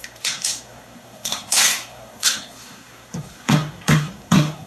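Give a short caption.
Hands pressing and slapping clear packing tape down over glued edge banding on a countertop edge: a run of irregular sharp taps and thumps, the loudest coming in quick pairs.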